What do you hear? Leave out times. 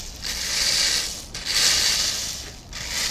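Wooden rake dragged through a layer of in-shell hazelnuts on a plastic tarp.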